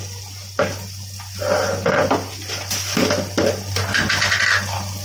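Steel kitchen utensils clinking and knocking, a few separate knocks and then a quick run of clinks about four seconds in, over a faint steady hum.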